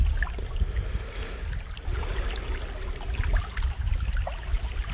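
Lakeside ambience: an uneven low rumble of wind on the microphone, with a faint hiss of water lapping at the shore.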